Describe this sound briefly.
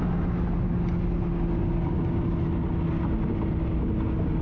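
Lotus Evora GT's V6 engine and tyre noise heard from inside the cabin at highway speed.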